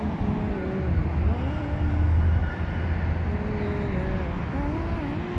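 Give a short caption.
Steady city road traffic noise from cars passing on a nearby road, with a heavy low rumble throughout.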